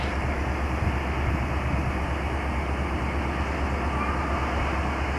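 Steady low rumble of a diesel shunting locomotive running on a nearby track, with no horn or distinct clanks.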